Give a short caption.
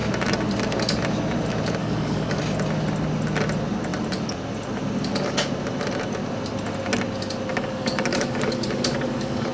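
Engine of a Nissan Space Runner city bus running as it drives, heard from the front of the cabin, with scattered sharp clicks throughout.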